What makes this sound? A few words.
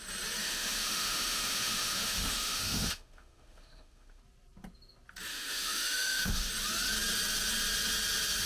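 drill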